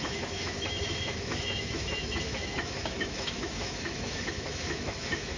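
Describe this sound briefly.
Sawmill machinery running steadily, a continuous rattling clatter with a hiss over it, with faint voices of workers.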